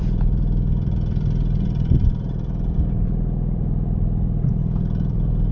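A small engine aboard the boat running steadily, a low even hum. A short thump about two seconds in.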